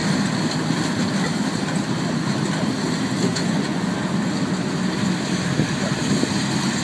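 Tractor engine running steadily as it pulls a Strautmann forage loader wagon over a mown grass field: an even low hum with no changes in pitch.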